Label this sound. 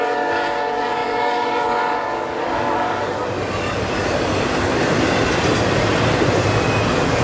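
train horn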